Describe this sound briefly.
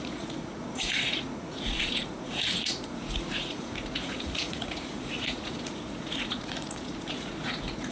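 A wire whisk with red coated wires beating thick cream cheese with sugar and vanilla bean paste in a glass bowl.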